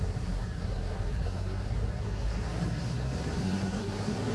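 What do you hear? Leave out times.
1945 Mack NO 7.5-ton prime mover approaching, its engine growing steadily louder.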